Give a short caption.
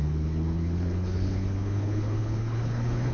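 Kawasaki Ninja 1000 inline-four engine pulling away from a stop and accelerating through the gears.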